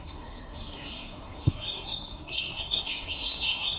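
Songbirds singing: a run of quick, high chirps and trills that grows livelier after the first second, over a faint steady hum. A soft low thump sounds once near the middle.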